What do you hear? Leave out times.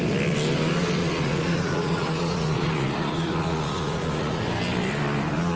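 Motocross dirt bikes' engines running hard during a race, the pitch rising and falling as riders rev and shift.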